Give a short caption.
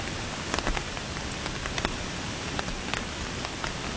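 Heavy rain falling steadily, with many individual drops striking sharply through the steady hiss.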